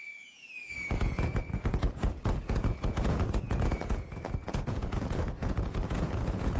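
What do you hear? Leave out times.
Fireworks: several whistling rockets that fall in pitch.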